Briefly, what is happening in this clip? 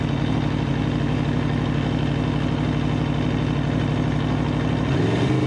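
Aprilia Tuono V4 Factory's V4 engine running under way.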